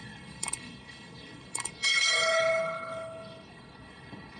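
A few sharp clicks, then a metal object struck once about one and a half seconds in, ringing with several clear tones that die away over about a second and a half.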